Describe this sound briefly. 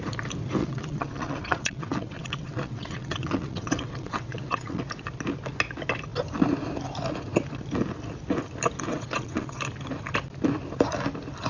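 Close-miked eating of wet chalk paste: sticky chewing and lip smacking, dense with small wet clicks, along with a spoon working through the thick paste in the bowl.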